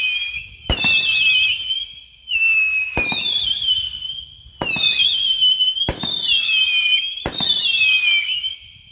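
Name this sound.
firework cake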